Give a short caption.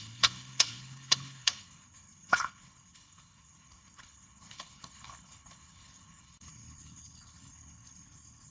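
Bamboo slats clacking and knocking against each other as they are worked into a woven bamboo lattice panel.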